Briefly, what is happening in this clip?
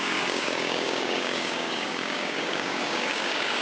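Racing kart engines running on the circuit, their pitch repeatedly rising and falling as the karts accelerate and ease off through the corners.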